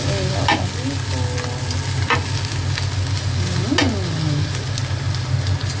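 Prawns sizzling on a ridged grill pan over a steady low hum. Metal tongs click sharply three times, about 0.5, 2.2 and 3.5 seconds in, each with a brief metallic ring, and a few lighter clicks follow near the end.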